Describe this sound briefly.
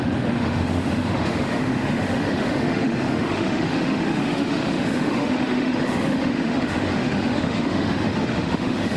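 BNSF double-stack intermodal freight train behind GE ES44 diesel locomotives, approaching and rolling past.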